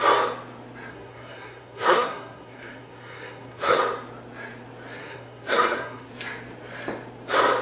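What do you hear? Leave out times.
A man breathing hard while swinging a 40 kg kettlebell.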